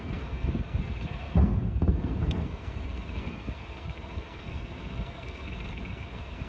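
An alarm ringing steadily, with a fast repeating pulse, over a low rumble of wind on the microphone. There is a single loud bang about one and a half seconds in.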